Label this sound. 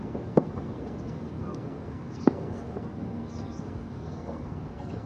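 bird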